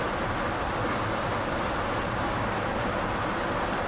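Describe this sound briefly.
Steady engine and road noise inside the cab of a 1979 Ford F-250 Ranger pickup cruising down the road.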